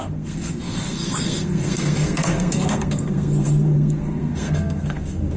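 Scattered light clicks and taps of small metal tools and parts being handled on a workbench, over a low steady hum.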